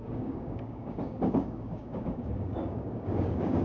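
Running noise of a JR E233-series electric train heard from inside: a steady rumble of wheels on rail, with a few louder knocks from the track along the way.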